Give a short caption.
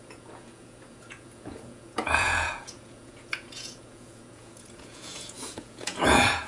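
Small clicks and knocks of a small plastic bottle and a book being handled on a wooden table.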